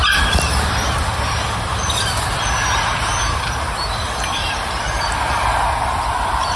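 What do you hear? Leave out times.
Outdoor background: a steady low rumble.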